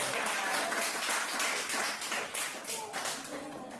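A small audience clapping, with laughter and voices mixed in; the clapping thins out near the end.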